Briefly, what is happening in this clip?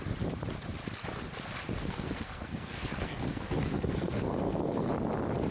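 River water rushing and splashing around wading legs, with wind buffeting the microphone.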